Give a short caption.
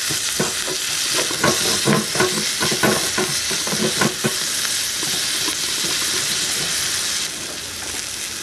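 Food sizzling in a miniature metal wok as a small wooden spatula stirs it, with light scraping and tapping of the spatula against the pan.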